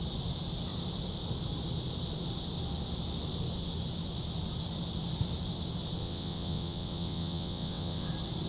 Soccer Fields, Valley Park, Missouri, USA - Idling Train
Incessant sound of cicadas with crescendos and decrescendos starting at 1:11. Train idles off to the left (heard best at 1:59) and children play soccer off to right.
Missouri, United States of America, 27 August 2020, ~19:00